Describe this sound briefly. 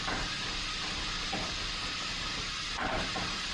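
Steady hiss of room noise with a few short clicks.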